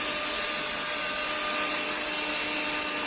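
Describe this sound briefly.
Electrolux Ergorapido cordless stick vacuum spinning up and running on carpet: a steady motor whine over a rushing hiss of air.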